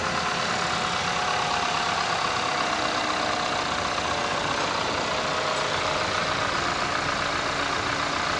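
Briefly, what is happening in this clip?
Volkswagen 2.0-litre turbocharged petrol four-cylinder (TSI) idling steadily, heard close at the open engine bay.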